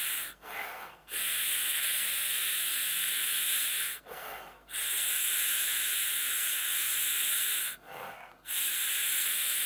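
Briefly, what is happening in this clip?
Air hissing through a Blaze Bridge rebuildable vape tank on long direct-lung draws.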